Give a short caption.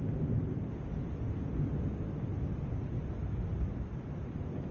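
Steady rain falling.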